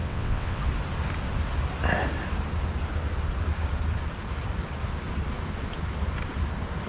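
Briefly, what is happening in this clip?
Shallow creek water running steadily over shale.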